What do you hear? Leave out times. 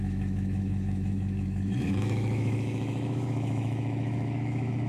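A 302 cubic-inch V8 in a 1974 Ford Ranchero, newly rebuilt with Edelbrock carburettor and new exhaust, idling steadily and loud.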